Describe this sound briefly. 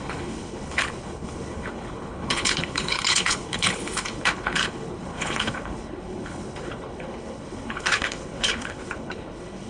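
Hard plastic parts of a large vintage Transformers toy clicking and clacking as they are handled and transformed. The sharp clicks and knocks come irregularly, in clusters with quiet gaps between.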